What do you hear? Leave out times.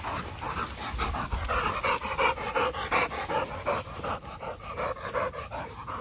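An American Bulldog panting in quick, even breaths.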